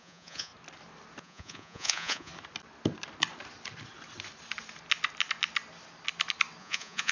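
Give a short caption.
Keycaps pressed onto clicky Kailh Choc low-profile mechanical switches on a Dirtywave M8, giving scattered light clicks and snaps.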